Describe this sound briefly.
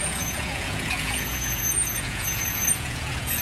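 Customized vintage pickup trucks driving slowly past one after another, their engines running with a steady low rumble.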